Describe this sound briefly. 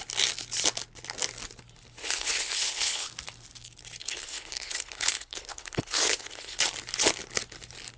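Trading card pack wrappers torn open and crinkled by hand.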